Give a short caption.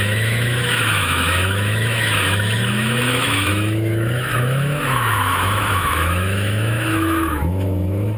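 1995 Nissan 240SX drifting: the tyres squeal in long stretches while the engine revs rise and fall again and again.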